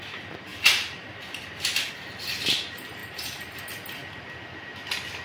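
Small paper medicine packet being handled and unfolded, rustling and crackling several times over a faint steady room noise.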